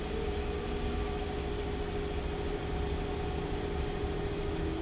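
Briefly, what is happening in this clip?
KiHa 183 series diesel railcar's DML30HSI V12 engine idling, heard from inside the car's vestibule.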